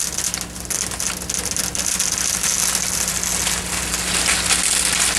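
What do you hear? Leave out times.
Bent-over sapling (spring pole) cracking and splintering as its wood fibres tear apart behind a shaved V-notch, the tension releasing as it breaks.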